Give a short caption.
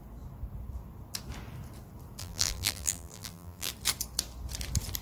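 A plastic mirror cube (a 3x3 shape-shifting puzzle) being turned by hand: irregular clicks and clacks of its layers snapping round, in quick clusters, over a low rumble.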